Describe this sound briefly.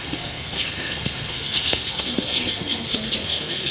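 Chickens clucking.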